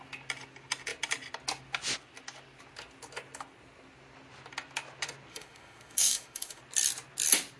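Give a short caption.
Hands working on a scooter engine's cables and fittings around the carburettor.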